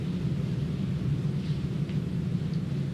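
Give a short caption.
Steady low hum of background room noise, with a few faint ticks.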